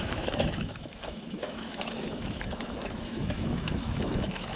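Mountain bike rolling fast down a dirt singletrack: steady tyre noise on the dirt with scattered clicks and rattles from the bike, and wind buffeting the microphone.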